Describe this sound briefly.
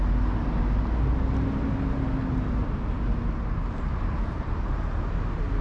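Road traffic on a city street: a vehicle's engine rumbling low.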